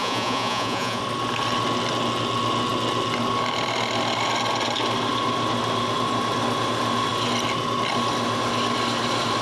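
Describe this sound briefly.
Drill press motor running steadily while its bit drills through a thin aluminum plate, a constant hum with a steady whine over it.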